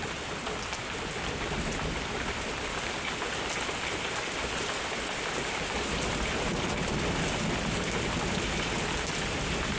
Soundscapes > Nature
Rain-Thunder June 6, 2025
Another from my front porch. Zoom H4n.
thunder, field-recording, Storm